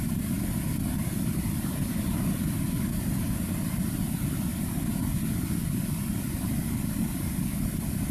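Steady low rumble with a faint high hiss, unchanging throughout: background room noise.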